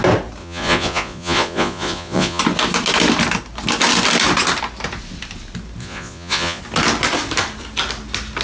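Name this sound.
dog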